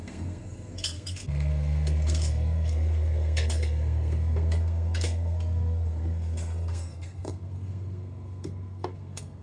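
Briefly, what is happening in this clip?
Steel parts of a bottle hydraulic jack clinking and tapping as they are handled and fitted together.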